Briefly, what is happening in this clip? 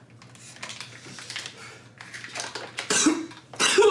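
A man coughing hard from the burn of extra-spicy instant ramen.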